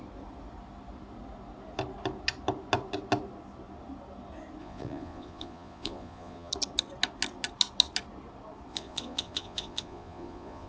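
Three quick runs of sharp metallic taps and clicks, a small screwdriver tip knocking against the metal frame and parts of a CD player's laser mechanism; the middle run is the fastest and loudest.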